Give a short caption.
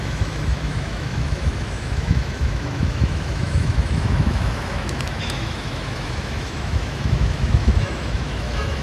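City road traffic: a steady low rumble of vehicle engines and tyres, swelling now and then as vehicles pass.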